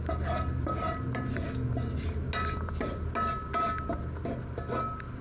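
A spoon scraping thick gravy out of a skillet into a glass baking dish: a run of irregular scrapes and knocks with short ringing clinks, the loudest about two and a half and three and a half seconds in.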